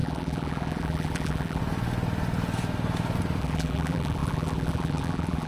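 A small engine running steadily, with light clicks and clatter over it.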